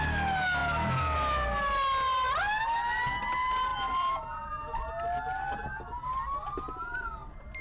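Several fire-rescue vehicle sirens wailing at once, their pitches sliding up and down across each other. The loudest cuts off about halfway through, and fainter sirens keep wailing.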